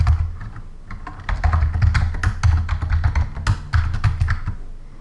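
Typing on a computer keyboard: an irregular run of key clicks, thickest from about one and a half to four seconds in.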